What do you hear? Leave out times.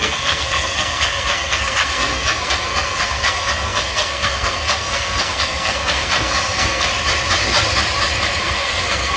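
Unrebuilt Bulleid West Country class light pacific 34092 City of Wells, a three-cylinder steam locomotive, arriving at the head of its train and growing steadily louder as it comes nearer.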